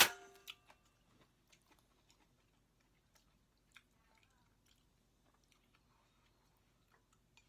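A single sharp clink of tableware with a brief ring about a quarter second in, then faint scattered ticks of chopsticks and chewing.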